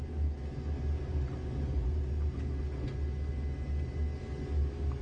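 Jackson 6700 railway tamper's diesel engine running steadily under working load, a continuous low drone with a few steady higher tones above it, heard from inside the cab.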